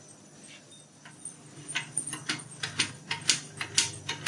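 Light metallic clicks and clinks from hand tools worked on the pressure washer pump, irregular and a few a second, starting about one and a half seconds in, over a faint steady low hum.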